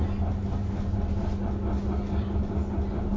The tramway of the Belgian coast, between Lombardsijde and Nieuwpoort-Bad.